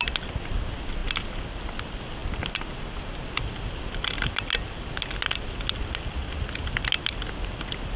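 Wood campfire crackling, with sharp, irregular pops from the burning logs.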